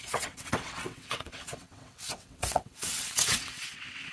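Paper pages of a hardcover planner flipped by hand: several faint rustles and flicks, with a longer paper slide about three seconds in.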